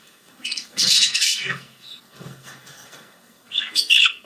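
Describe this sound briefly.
Budgerigar calling.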